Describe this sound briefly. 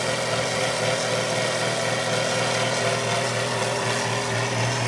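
Big lifted mud trucks' engines running hard and steady under load in a truck pull, one of them a diesel at full throttle.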